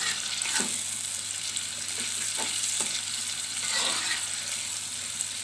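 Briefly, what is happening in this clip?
Chili sambal sizzling in a wok as a metal spatula stirs it.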